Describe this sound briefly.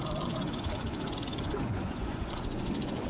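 Heavy fishing reel under load in a fight with a large fish.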